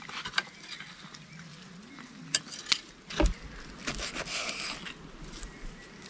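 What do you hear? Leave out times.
Kitchen knife slicing a grilled ribeye steak on a wooden log, with scattered sharp clicks and knocks from the blade and handling.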